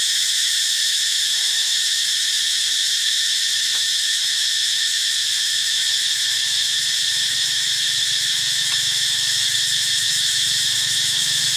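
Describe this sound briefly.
Steady chorus of insects, such as cicadas or crickets: a constant high-pitched drone made of several layered tones that does not change.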